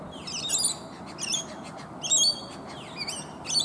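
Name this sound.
lorikeet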